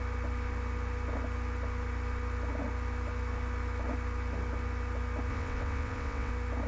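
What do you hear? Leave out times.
Steady electrical mains hum, with a few faint short ticks scattered through it.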